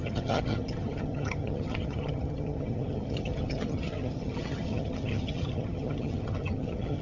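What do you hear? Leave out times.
Eating sounds inside a car: chewing, and forks clicking and scraping against plastic takeout containers, in scattered short ticks over a steady low hum.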